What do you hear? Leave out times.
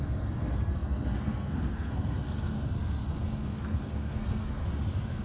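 Tank cars of a freight train rolling past close by: a steady heavy rumble and clatter of steel wheels on rail.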